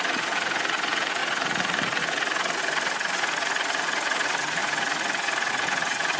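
Honda Step WGN's engine and automatic transmission idling in Park, heard close up in the engine bay: a steady running sound with a constant high hum over it. The transmission is under check for an abnormal noise, and its torque converter is said to be failing.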